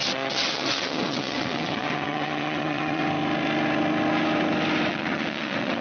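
Steady drone of a military aircraft in flight: continuous engine and propeller noise with several steady humming tones over a rushing sound.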